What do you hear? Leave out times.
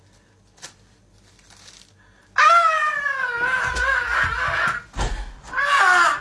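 A small child crying.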